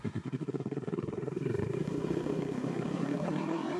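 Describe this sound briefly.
Kawasaki ER-6n parallel-twin engine through an Arrow slip-on silencer with its dB killer removed, idling and revved with the bike standing still. There are about seven revs.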